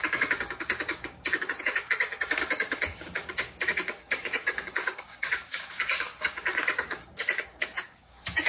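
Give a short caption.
A common marmoset scratching and scrabbling rapidly at a fabric summer slipper, the slipper scraping and flapping on a wooden floor, in fast dense rattling clicks.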